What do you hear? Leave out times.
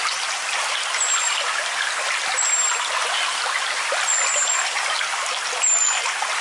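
A stream of running water trickling steadily.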